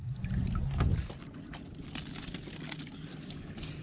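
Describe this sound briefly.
Seawater sloshing and dripping as a wet mesh fish trap and its catch of fish and crabs are handled and emptied, with small knocks and rattles of the trap.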